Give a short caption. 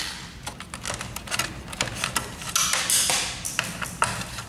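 Small cordless electric screwdriver backing out screws.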